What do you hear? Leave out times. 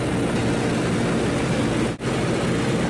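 Three nine-cylinder Pratt & Whitney radial engines of a 1929 Ford Tri-Motor droning steadily in cruise, heard from inside the cockpit.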